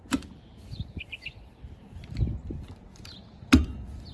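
Plastic clicks and knocks of a new wiper blade being fitted onto a car's wiper arm, with one sharp click, the loudest sound, near the end. Birds chirp briefly in the background.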